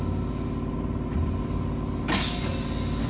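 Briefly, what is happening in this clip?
Electric commuter train standing still with its onboard equipment humming steadily.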